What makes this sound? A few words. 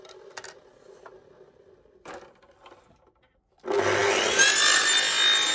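power saw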